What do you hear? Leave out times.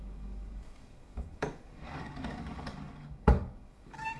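Handling of an Elma watch-cleaning machine.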